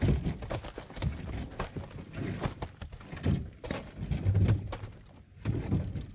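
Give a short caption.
Heavy oil palm fruit bunches being thrown down and landing one after another, making an irregular series of loud thuds and knocks with sharp cracks among them.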